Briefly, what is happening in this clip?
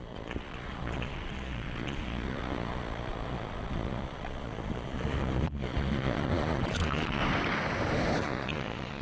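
Ocean surf washing against a rocky seawall, with wind buffeting the microphone.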